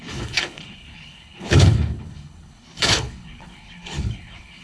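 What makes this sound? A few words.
metal knocks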